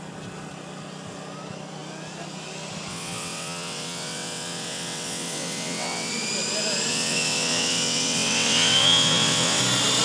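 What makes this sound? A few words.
model helicopter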